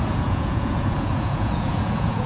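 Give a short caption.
FPV drone motors whining, the pitch wavering up and down with the throttle, over a heavy low rush of wind.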